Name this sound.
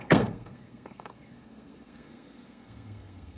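car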